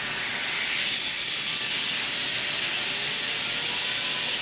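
Handheld 33,000 RPM Opolar electric air duster running flat out: a steady rushing hiss of air with a thin high whine from its motor, blowing dust out of a graphics card's cooling fans.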